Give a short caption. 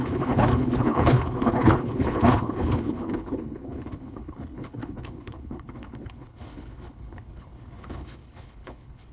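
Hand-cranked restaurant-grade salad spinner spinning washed kale dry.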